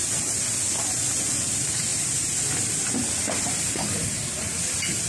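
Steady high hiss with a few faint knocks scattered through it.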